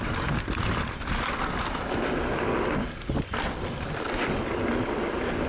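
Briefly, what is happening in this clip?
Mountain bike descending a rough dirt trail: wind buffeting the camera microphone over a steady rumble of tyres and rattling bike parts, with scattered knocks from bumps.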